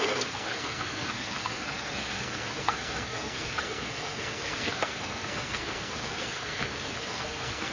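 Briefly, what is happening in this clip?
Water from a bamboo pipe splashing onto rocks.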